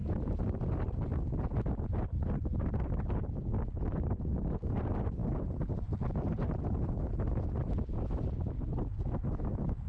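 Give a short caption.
Heavy wind buffeting on the microphone of a camera carried along on an electric unicycle being ridden at speed.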